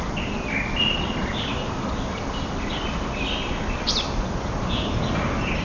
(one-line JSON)
{"title": "Ln., Longxing 3rd St., Bali Dist., New Taipei City - Birds sound", "date": "2012-04-09 06:01:00", "description": "Birds singing, Traffic Sound\nBinaural recordings, Sony PCM D50 +Soundman OKM II", "latitude": "25.13", "longitude": "121.45", "altitude": "37", "timezone": "Asia/Taipei"}